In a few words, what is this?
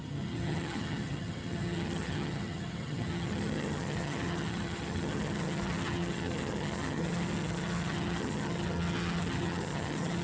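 car engine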